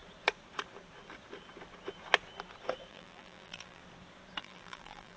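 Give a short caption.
Irregular sharp clicks and taps of a knife working against a freshwater mussel's shell as it is pried open.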